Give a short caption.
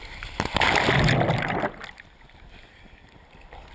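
Surf water sloshing and gurgling against a waterproof action camera held at the water's surface. Loud rushes of splashing come as waves wash over it.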